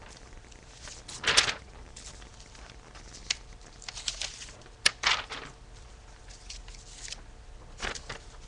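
Rustling and handling noise close to the microphone: a series of short scrapes, the loudest about one and a half seconds in, and a sharp click a little past halfway.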